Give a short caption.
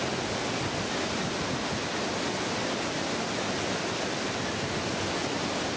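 River whitewater cascading down a drop into a churning pool: a steady, loud rushing of water that does not change.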